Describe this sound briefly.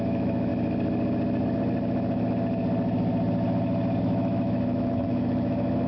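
AMC 360 V8 in a 1983 Jeep J-10 idling steadily, heard at the exhaust while still cold from a cold start.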